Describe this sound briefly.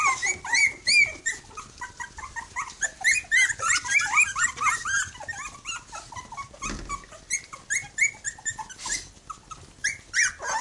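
Three-week-old Tibetan terrier puppies vocalizing: many short high-pitched calls overlapping in bouts.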